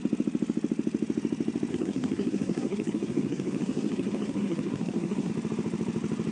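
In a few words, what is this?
motorcycle engine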